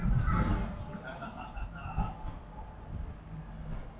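A voice trails off about half a second in. After that comes a steady low outdoor rumble, with faint voices in the background.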